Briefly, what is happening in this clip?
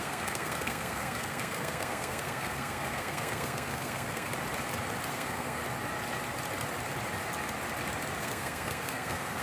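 Long S gauge model freight train rolling past, its many cars' wheels making a steady rolling rattle on the track.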